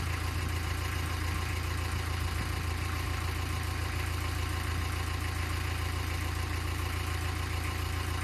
engine of my narrowboat Celestine